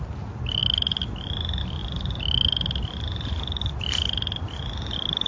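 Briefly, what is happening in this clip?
Frogs calling from a pond.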